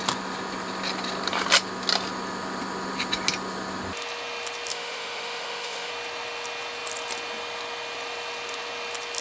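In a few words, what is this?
IC chip socket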